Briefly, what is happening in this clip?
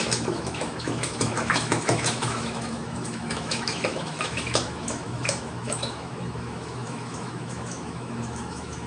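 Water poured from a large plastic jug into a plastic cloner reservoir that already holds water, splashing irregularly.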